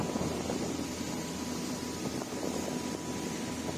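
Fishing boat's engine running steadily while under way, with water rushing along the hull and some wind on the microphone.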